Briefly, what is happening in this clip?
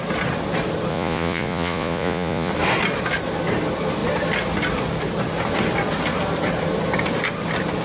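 Sulby perfect binding machine with 15 book clamps running: a steady mechanical hum and hiss.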